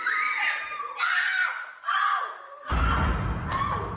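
Children screaming and squealing in high, gliding cries of excitement. About three seconds in, a sudden loud, low rumbling noise starts and runs on.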